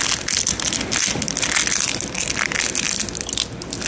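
Cellophane candy wrappers crinkling and crackling in a hand held close to the microphone, as fireball candies are unwrapped. The crackles come irregularly, the sharpest about a second in.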